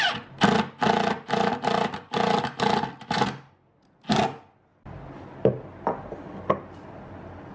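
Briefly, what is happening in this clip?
Cordless impact driver driving screws into a speaker cabinet's handle plate, run in many short trigger bursts with a whirring whine, in three runs separated by pauses.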